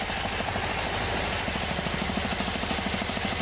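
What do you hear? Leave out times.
Engine of a small wooden boat running steadily under way, loud and constant with a fast, even pulsing beat.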